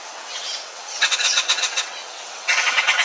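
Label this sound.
parrot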